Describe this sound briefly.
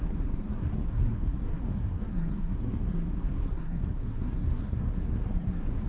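Wind and tyre noise inside the cabin of a Nissan Ariya 87 kWh 2WD electric SUV accelerating at about 140 to 165 km/h: a steady, loud low rumble with no engine note.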